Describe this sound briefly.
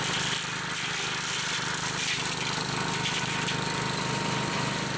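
Gravely Commercial 12 walk-behind tractor engine running steadily under load while its brush hog mower cuts through a thick pricker bush.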